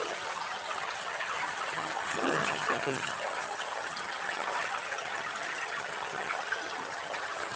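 Steady trickling and running of water inside a cave, with one brief louder sound about two and a half seconds in.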